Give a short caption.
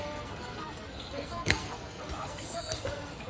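Dodgeballs hitting the hard court during play: a scatter of short, sharp impacts.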